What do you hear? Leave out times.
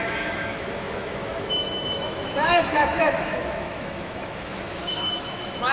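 Indistinct, echoing voices in an indoor swimming and diving hall, over a steady background hiss. Three short high tones sound among the voices.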